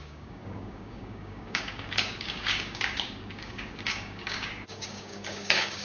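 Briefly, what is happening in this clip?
Kitchen utensils clinking, tapping and scraping against a ceramic mixing bowl as eggs are worked into churro dough and the dough is scooped into a piping bag.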